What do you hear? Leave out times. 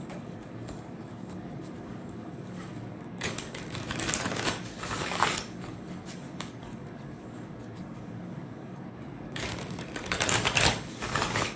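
Tarot cards being riffle-shuffled.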